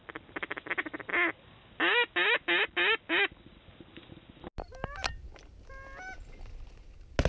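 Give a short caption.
A hand-blown duck call sounding two long runs of rapid quacks, used to lure ducks in to the decoys.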